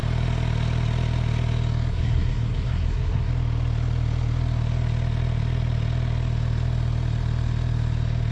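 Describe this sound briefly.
2019 Suzuki GSX-R750's inline-four engine idling steadily.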